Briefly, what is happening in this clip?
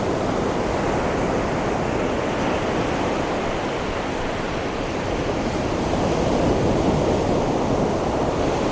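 Ocean surf breaking and washing up a sandy beach.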